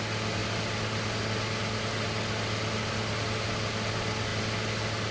Remote cooling unit - condenser.
Bar, Condenser, Cooling, Machine, Machinery, Pub, Remote, Unit